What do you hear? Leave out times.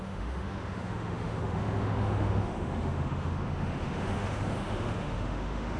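City street traffic.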